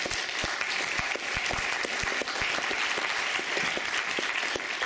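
An audience applauding: many hands clapping together in a dense, steady stream, with single nearby claps standing out sharply.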